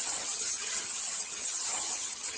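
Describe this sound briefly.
Potato rounds and onions sizzling steadily in hot mustard oil in a kadhai, with a metal spatula scraping and clicking against the pan as they are stirred.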